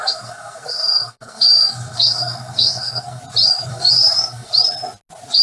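Young feral pigeon squealing: about ten short, high, faint squeaks, each rising and then levelling off, coming roughly twice a second. This is the quieter squeal of a young pigeon.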